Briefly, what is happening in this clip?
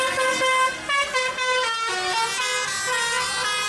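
Telolet multi-tone bus air horns playing tunes, with several notes sounding together and stepping from pitch to pitch.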